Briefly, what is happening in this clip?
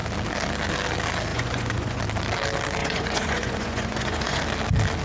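Rain pattering steadily in fine ticks.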